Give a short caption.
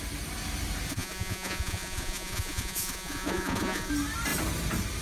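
A steady hiss over a low rumble of background machinery.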